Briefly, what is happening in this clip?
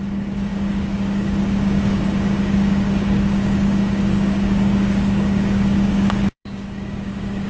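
A steady low mechanical hum, like an appliance or fan motor, with one constant tone over a faint hiss.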